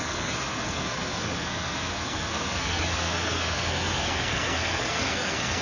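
Small waterfall cascading over rock ledges into a stream: a steady rush of falling water.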